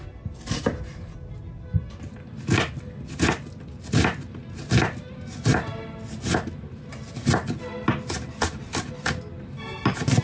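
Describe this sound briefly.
Chef's knife dicing a red onion on a wooden cutting board: sharp knocks of the blade through the onion onto the board.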